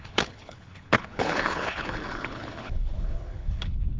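Skateboard on a concrete curb and rough asphalt: a few sharp clacks of the deck and trucks striking the curb in the first second or so, then wheels rolling with a steady rumble. Another sharp tail pop comes near the end as the skater ollies off the ledge.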